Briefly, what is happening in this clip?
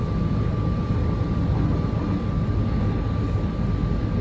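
SEPTA electric commuter train running at speed, heard from the cab: a steady loud rumble from the wheels and running gear, with a steady high-pitched whine over it.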